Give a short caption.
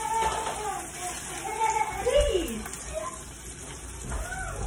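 Hamburger patties with cheese on top sizzling steadily in a frying pan.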